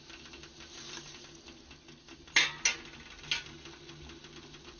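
Water heating in a steel pot of torn roti pieces, just starting to bubble lightly, over a faint steady hum. About two and a half seconds in come two sharp clicks a quarter second apart, and a softer click follows a second later.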